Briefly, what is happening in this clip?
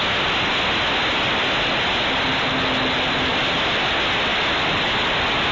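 Loud, steady rushing noise of airflow and propeller on the microphone of a camera fixed under a model plane's wing in flight, with a faint hum at times.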